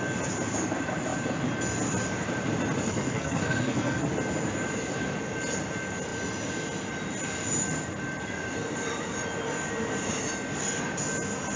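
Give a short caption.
BNSF intermodal freight train rolling past close by, its flatcars of semitrailers rumbling steadily on the rails. High wheel squeals come and go.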